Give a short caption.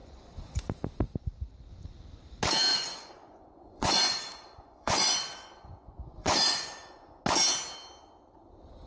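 Single-action revolver shots at steel targets.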